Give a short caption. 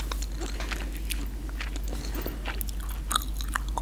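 Chewing gum close to the microphone: wet mouth clicks and smacks scattered at an uneven pace.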